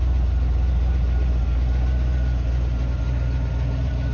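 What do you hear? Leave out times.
A modified 1999–2007 GM pickup's engine idles steadily.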